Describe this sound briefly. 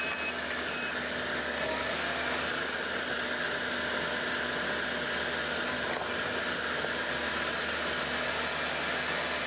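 Link-Belt 160LX excavator's diesel engine running steadily at one speed.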